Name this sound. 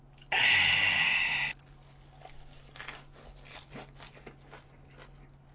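chewing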